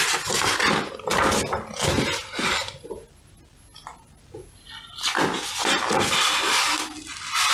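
A large folded paper instruction sheet being unfolded and handled, rustling and crinkling in two spells with a pause of about two seconds between them.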